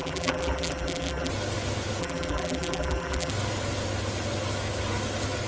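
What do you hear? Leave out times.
Chilli sambal bubbling and sizzling in oil in a frying pan as it is cooked down until dry.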